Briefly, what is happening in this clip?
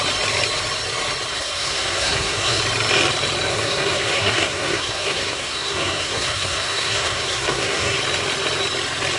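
Electric hand mixer running steadily, its twin beaters whisking egg whites and sugar into a foam for a sponge cake batter.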